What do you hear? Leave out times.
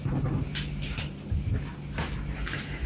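Tarot cards being shuffled by hand.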